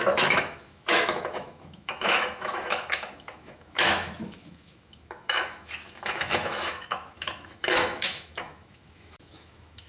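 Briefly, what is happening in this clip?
Metal parts and hand tools clinking and clattering during reassembly of a trike's frame and running gear, in irregular bursts.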